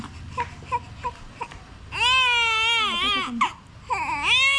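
Newborn baby crying: two loud wails of about a second and a half each, the first starting about two seconds in, the second about a second later. A few soft clicks come before them.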